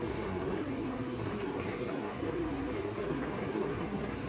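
Steady low mechanical hum, unchanging throughout, like a fan or appliance running in the room.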